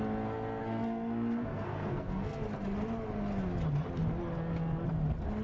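Fiat 600 Kit rally car's engine heard from inside the cabin, held at steady high revs for about two seconds, then dropping and wavering at lower revs before picking up again near the end.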